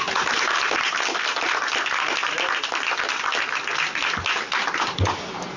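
Audience applauding, the clapping cut off abruptly near the end.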